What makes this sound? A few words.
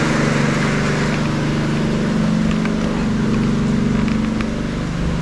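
boat engine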